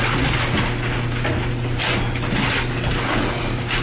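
Classroom room noise as papers are passed in: scattered paper rustles and small knocks, the sharpest about two seconds in, over a steady low electrical hum.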